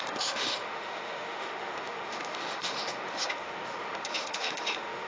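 A few scattered, sharp clicks of a computer mouse over a faint steady hum, with a small run of clicks near the end.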